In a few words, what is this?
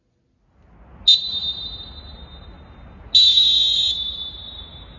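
whistle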